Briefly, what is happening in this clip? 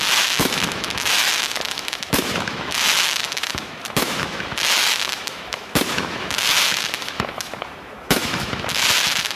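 Aerial fireworks going off in quick succession.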